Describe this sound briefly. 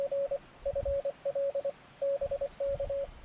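Morse code tones from a Recent RS-978 transceiver during a CW contact. The other station sends a signal report.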